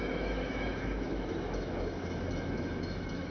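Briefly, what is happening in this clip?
A Metro-North test train (EMD GP40-3H locomotive with three Shoreliner coaches) passing at speed.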